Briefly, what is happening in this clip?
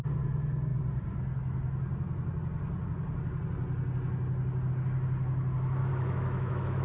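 Chevrolet Camaro SS's V8 heard from inside the cabin while driving: a steady low drone with road noise.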